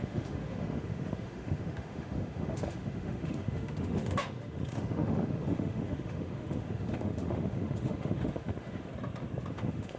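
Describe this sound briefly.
Kobelco SK200 excavator's diesel engine running steadily under working load as the machine holds and shifts a steel sieve frame.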